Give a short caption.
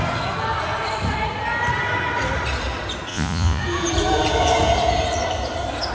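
Volleyballs being struck and bouncing on a wooden gym floor, with a few sharp smacks.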